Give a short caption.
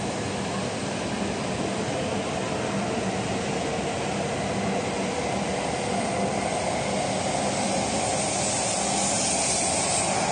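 An E5 series Shinkansen accelerating away from the platform, its cars passing close by with a steady rolling rumble.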